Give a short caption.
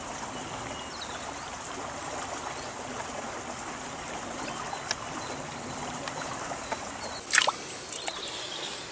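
A small stream flowing steadily, with faint bird chirps now and then.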